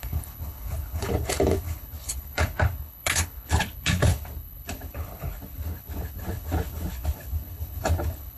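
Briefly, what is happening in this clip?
Hands working inside a desktop computer case: irregular clicks, knocks and scraping as plastic and metal parts are handled.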